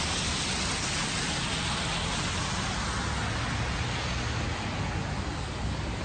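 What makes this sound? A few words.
road traffic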